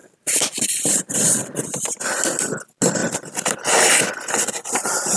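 A sheet of paper being handled and folded by hand, rustling and scraping across the tabletop in irregular bursts, with a few sharp ticks as it is creased.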